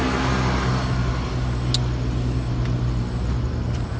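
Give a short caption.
A motor vehicle's engine running with a steady low hum.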